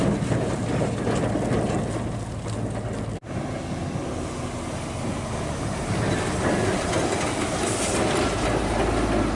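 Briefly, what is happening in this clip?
Hino 500 FM320TI tractor truck's diesel engine running as it tows an empty lowboy trailer along a dirt road.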